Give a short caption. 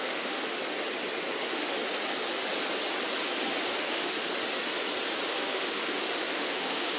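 Steady, even rushing noise of outdoor ambience, with a few faint ticks scattered through it.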